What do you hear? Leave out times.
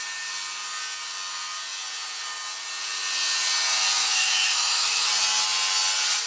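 Cordless circular saw cutting through plywood.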